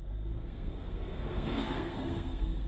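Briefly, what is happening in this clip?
Steady engine and tyre rumble heard from inside a moving car.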